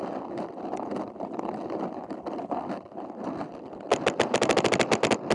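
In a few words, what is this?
paintball marker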